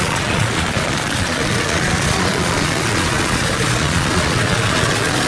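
Steady low rumble and hiss of a large exhibition hall's background noise.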